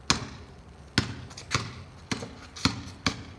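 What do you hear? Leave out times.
Basketball dribbled on a tiled paved court.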